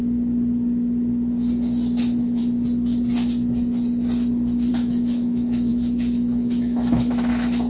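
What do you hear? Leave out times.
A steady low electrical-sounding hum, with a few faint taps and clicks now and then.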